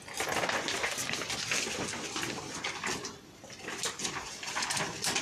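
Low handling and rustling noise with a few sharp clicks or knocks, the loudest about five seconds in.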